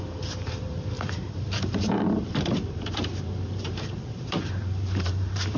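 A low steady hum under scattered light knocks and rustles from someone moving through a room. The loudest is a dull thud with rustling about two seconds in, and a sharp click comes about two seconds later.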